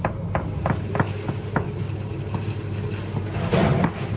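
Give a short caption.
A knife chopping on a board.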